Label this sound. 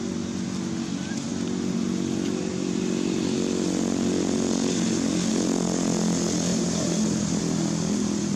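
engine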